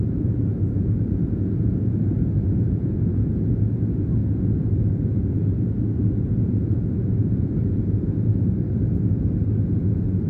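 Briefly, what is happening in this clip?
Steady cabin noise of a Boeing 737-300/500 in descent, heard from a window seat over the wing: its CFM56-3 turbofan engines and the airflow give a low, even rumble.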